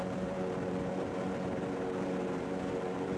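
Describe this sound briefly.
Airboat underway at speed: its engine and large air propeller make a loud, steady drone.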